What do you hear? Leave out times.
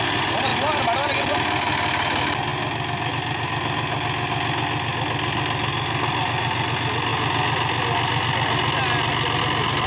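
A small farm tractor's engine running steadily at low speed with an even, rapid firing pulse, growing gradually louder as the tractor approaches.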